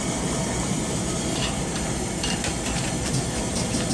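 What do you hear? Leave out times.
Kitchen machinery running steadily.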